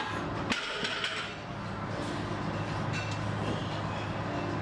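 A heavily loaded barbell with iron plates is lowered from a deadlift and set down on the rubber gym floor about half a second in, with a single clanking impact and a brief metallic rattle of the plates. A steady low hum runs underneath.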